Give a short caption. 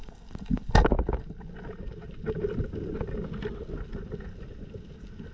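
Underwater sound picked up by a camera at a coral reef.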